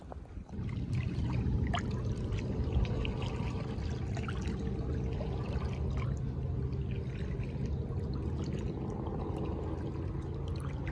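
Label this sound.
water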